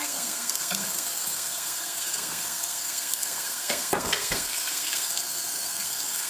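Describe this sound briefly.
Kitchen faucet running in a thin steady stream into the sink, with scattered small clicks and crackles of eggshell being peeled off hard-boiled eggs under the water and a louder knock a little past the three-quarter mark.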